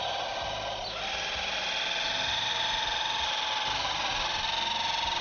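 LGB track-cleaning locomotive running at full speed in cleaning mode, its electric drive motor and cleaning motor making a steady whine, with a short dip about a second in.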